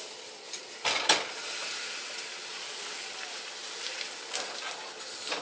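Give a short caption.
Chickpea-flour batter hitting hot oil in a non-stick frying pan.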